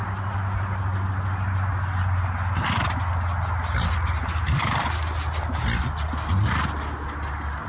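A ridden horse walking on the soft dirt footing of an arena, with three short, louder sounds about two seconds apart, the middle one the loudest.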